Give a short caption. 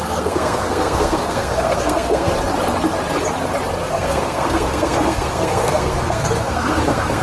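Water running and trickling steadily in a concrete irrigation channel, spilling down the face of a small weir.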